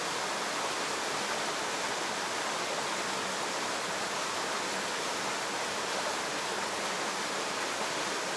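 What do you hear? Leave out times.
Small waterfall spilling steadily down a rock face into a pool, an even wash of water noise.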